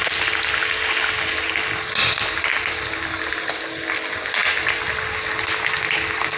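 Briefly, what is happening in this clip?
Whole fish frying in hot oil in a wok, sizzling with a steady hiss and frequent sharp crackles and pops, with a spatula stirring and turning it now and then.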